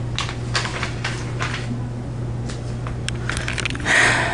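Handling rustles and soft scattered clicks from a handheld camera being moved, over a steady low hum, with a louder rustle about four seconds in.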